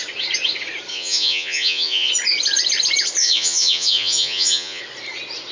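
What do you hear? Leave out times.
European robin singing.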